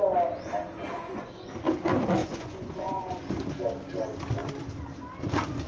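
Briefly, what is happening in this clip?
Doves cooing in a few short phrases, with a couple of sharp knocks in between.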